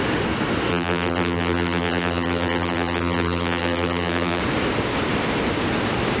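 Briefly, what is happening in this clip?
Whitewater of a rocky mountain stream rushing over boulders: a loud, steady noise of water with no break.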